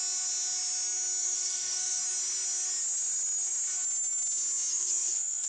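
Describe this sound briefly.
Festool OF1010 plunge router running and cutting a quarter-inch groove into a white maple drawer side.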